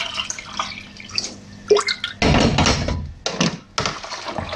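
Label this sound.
pouring water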